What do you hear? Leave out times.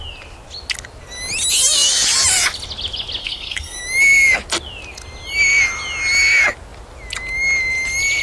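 Wild animal calls in forest ambience.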